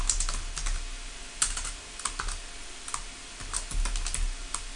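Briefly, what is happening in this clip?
Typing on a computer keyboard: irregular runs of keystroke clicks with short pauses between words and lines.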